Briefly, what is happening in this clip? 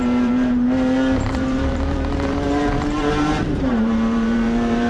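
BMW M3 race car engine running hard at track speed, heard from inside the cabin.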